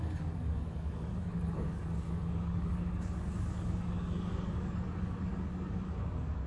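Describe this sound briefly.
Irisbus Agora Line city bus with a Voith automatic gearbox, its diesel drivetrain heard from inside the passenger cabin as a continuous low hum.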